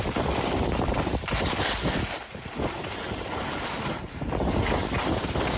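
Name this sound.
wind noise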